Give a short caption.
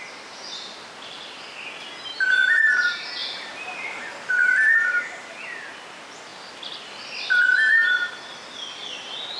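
Long-tailed manakins calling.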